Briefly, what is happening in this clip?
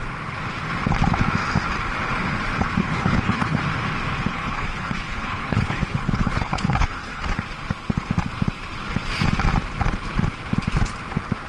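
Bicycle rolling over a rough dirt forest track, with tyre noise and many irregular knocks and rattles as the bike jolts over bumps.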